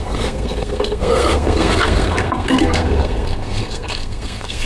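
Close-up eating noises from a mouthful of ramen, with a metal spoon and fork clinking against a glass baking dish; a few sharp clinks come about two and a half seconds in.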